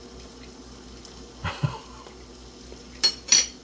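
Kitchen handling sounds: two soft knocks about halfway through, then two sharp, briefly ringing clinks of utensils or dishes near the end, over a faint steady hum.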